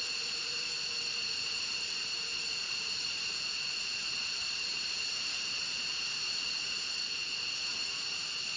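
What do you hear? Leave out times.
F-15C Eagle's Pratt & Whitney F100 turbofan engines running at ground idle after start-up: a loud, steady high-pitched whine over a jet rush.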